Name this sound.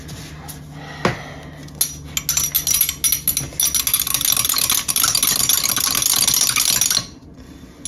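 spoon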